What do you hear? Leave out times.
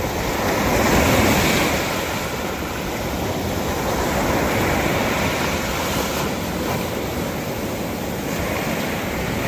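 Ocean surf breaking and washing up a sandy beach around dark rocks.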